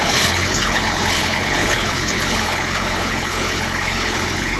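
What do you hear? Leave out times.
Compact tractor with a front-end loader driving along a dirt trail, its engine running steadily at an even speed.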